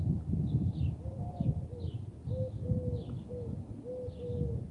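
A dove cooing in repeated short phrases of two or three low coos, while a small bird chirps high about twice a second. Under both runs a low, irregular rumble, which is the loudest sound.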